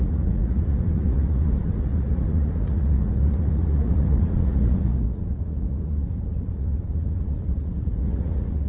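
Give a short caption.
Cabin noise of a Hayabusa Shinkansen bullet train running at full speed, about 310 to 318 km/h: a loud, steady low rumble and rush.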